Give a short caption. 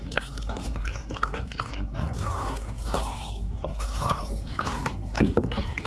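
A dog biting and chewing pieces of raw meat fed by hand, a rapid, continuous run of short clicks and smacks from its jaws.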